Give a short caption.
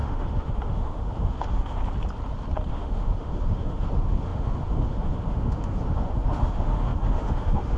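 Mountain-bike tyres rolling over dirt and gravel with wind rushing over the microphone, a continuous low rumble with a few small clicks and rattles.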